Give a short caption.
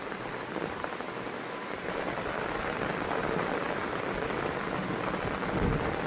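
Heavy rain falling steadily, a dense patter of drops on the ground, leaves and pond water, with a few low thumps along the way.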